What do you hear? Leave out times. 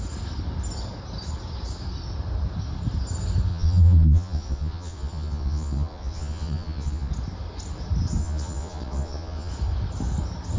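Outdoor ambience.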